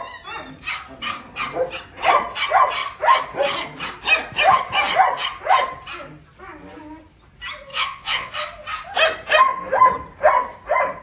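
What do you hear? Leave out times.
A dog barking and yipping in rapid, excited strings of short calls, with a few brief pauses.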